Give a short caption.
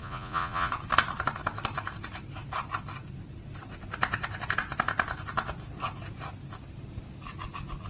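A small pointed tool scraping and crushing pressed eyeshadow in its palette pans.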